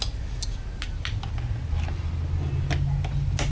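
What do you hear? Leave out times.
Scattered sharp metallic clicks and clinks as a small rusty brushed DC motor is handled and large adjustable pliers close on the sprocket on its shaft.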